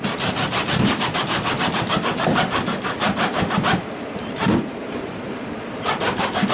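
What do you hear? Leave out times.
Hand sawing.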